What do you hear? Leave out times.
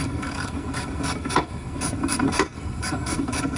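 Hand work on the Tesla Model S door-handle parts inside the open door: several sharp clicks and knocks of parts and tools, with rubbing and scraping.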